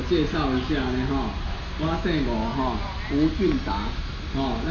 Missionary, Bird sound, Traffic sound
18 April 2017, ~11:00